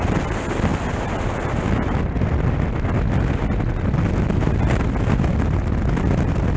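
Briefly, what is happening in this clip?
Wind rushing over a helmet-mounted camera microphone on a moving motorcycle, mixed with engine and road noise.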